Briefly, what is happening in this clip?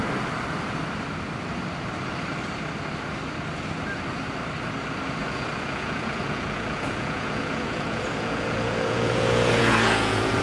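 Road traffic: vehicles pass one after another, swelling and fading.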